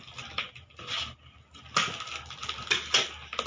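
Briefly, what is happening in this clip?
Clear plastic wrap and packing tape crackling and tearing as they are pulled off a cardboard box.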